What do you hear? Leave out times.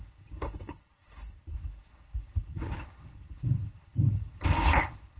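Chef's knife slicing Korean radish on a thick wooden cutting board.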